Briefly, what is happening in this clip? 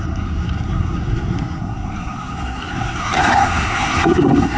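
Troglotech T815 battery-powered pipe crawler driving on pneumatic tyres over tarmac.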